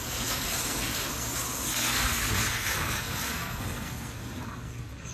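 Steady outdoor background noise with a low hum, swelling a little about one and a half seconds in, and a few brief high chirps near the end.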